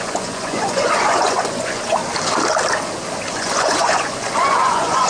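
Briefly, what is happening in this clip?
Water gurgling and splashing along the hull of a Hustler 35 sailing yacht under sail, in short irregular splashes over a steady wash.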